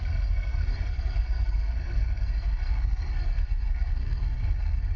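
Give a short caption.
Motorcycle engine heard from an onboard camera under a heavy low rumble, its pitch rising and falling as the rider accelerates and eases off through the bends.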